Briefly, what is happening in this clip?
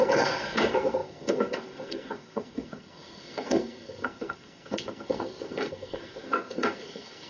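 Metal clinks, taps and knocks from hands working at a drill press's chuck and bit over the steel stand.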